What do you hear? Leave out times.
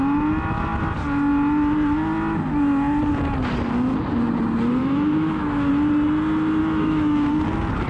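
Drift car engine revving hard.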